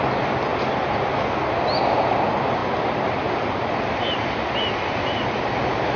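Steady rumble of a train running along the track, with a low hum that fades out about half a second in. A few faint bird chirps sit over it, and the sound cuts off suddenly near the end.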